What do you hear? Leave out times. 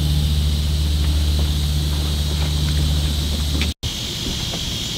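Insects trilling steadily in the background.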